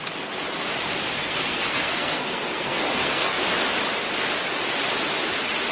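Ocean surf breaking and washing over rocks at the shoreline, a steady rush that grows a little louder.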